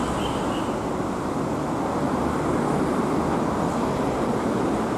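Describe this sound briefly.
Steady road traffic noise: cars passing on a multi-lane road, an even rushing of tyres and engines.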